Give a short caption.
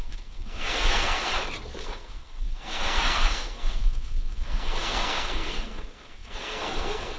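Wind buffeting the microphone as a steady low rumble.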